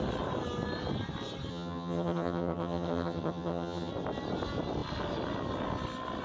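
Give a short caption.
Align T-Rex 700 Nitro RC helicopter in flight: its nitro glow engine and rotor run at high speed as a steady high-pitched engine note.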